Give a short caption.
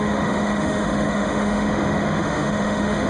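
Truck-mounted crane's engine running steadily.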